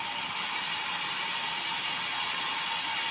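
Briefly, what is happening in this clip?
Vertical band sawmill ripping a bengkirai hardwood timber: a steady, loud hiss of the blade in the cut, its highest edge dropping out for a moment a few times, with an odd light knock.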